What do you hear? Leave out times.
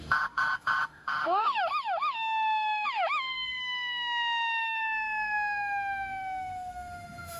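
Fire engine responding to an emergency call.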